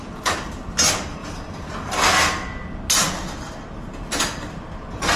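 Plasma-cut 2 mm stainless steel sheet and its cut-out letter pieces clinking and knocking as they are handled by hand, about six sharp metal knocks, with a short scrape of metal on metal about two seconds in.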